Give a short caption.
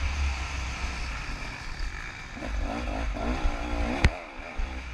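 KTM 300 two-stroke dirt bike engine revving up and down again and again under race riding, over a heavy low rumble, with a few sharp knocks.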